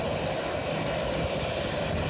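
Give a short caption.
Aircraft engine running steadily on the airfield.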